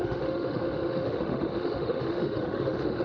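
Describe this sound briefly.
Steady wind rushing over the microphone of a bike-mounted action camera moving at racing speed, with a constant low rumble.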